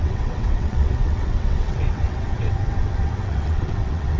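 Car driving, heard from inside the cabin: a steady low rumble of engine and tyre noise on the road.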